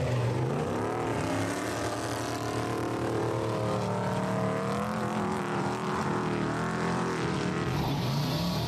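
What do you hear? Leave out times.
High-horsepower off-road race vehicle engines running loudly.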